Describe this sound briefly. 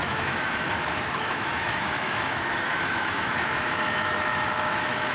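HO scale model freight train running past, a steady rolling noise of its wheels on the rails.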